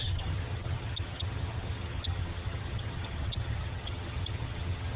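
Computer mouse clicking a few times at irregular intervals over a steady low electrical hum.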